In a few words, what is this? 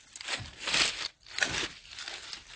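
rustling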